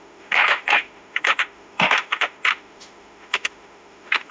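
Typing on a computer keyboard: an irregular run of sharp key clicks.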